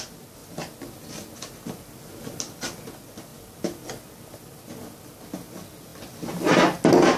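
Light scattered clicks and taps of hands working on the back of a shadow box frame lying face down on a wooden table. About six and a half seconds in, louder knocking and scraping as the box is handled and stood upright.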